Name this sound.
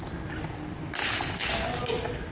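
door trim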